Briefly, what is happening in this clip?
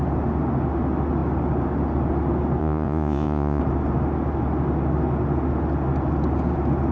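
Steady cabin noise of a Boeing 737-900ER in cruise: the drone of its CFM56-7B turbofan engines and the rush of air along the fuselage, dominated by a deep, even hum.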